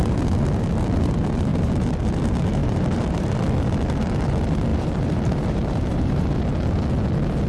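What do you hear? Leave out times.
Space Shuttle launch: the deep, steady rumble of its rocket engines and solid rocket boosters at liftoff and climb-out, loud and unbroken.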